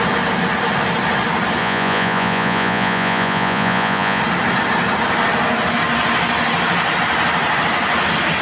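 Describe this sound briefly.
Perkins 2306 six-cylinder diesel engine of an FG Wilson P400P3 generating set running steadily at its rated speed of about 1500 rpm.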